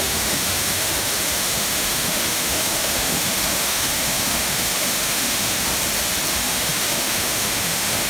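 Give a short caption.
Steinsdalsfossen, a 50 m waterfall, heard from the path behind its falling curtain.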